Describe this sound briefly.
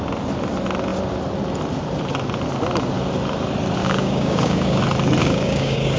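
Steady rush of wind and tyre noise from a moving e-bike.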